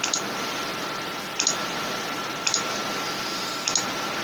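A computer mouse clicking faintly: four quick pairs of clicks, about a second apart.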